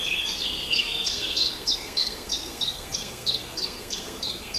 Sierakow, at Lutomskie Late, path in the Buki nature reserve - forest ambience
spring forest ambience in Buki nature reserve. (roland r-07)
1 May, ~12:00